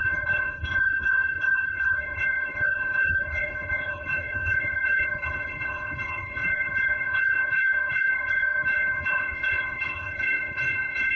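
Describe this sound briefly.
Railroad crossing warning bell ringing continuously in rapid, even dings while the crossing signals flash. The crossing is activated with no train present: a signal malfunction.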